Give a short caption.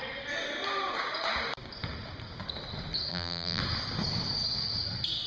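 Live basketball game in a gym: sneakers squeaking on the hardwood court and the ball bouncing, under indistinct players' voices in the echoing hall.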